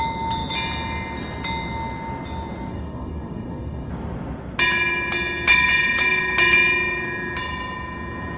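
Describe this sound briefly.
Korean temple wind bells (pungyeong) on the eaves, their clappers swinging in the wind.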